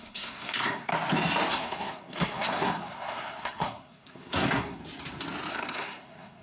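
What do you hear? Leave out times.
Irregular knocks, clatters and rustles of kitchen handling, ending with a foil loaf pan being set onto a metal oven rack.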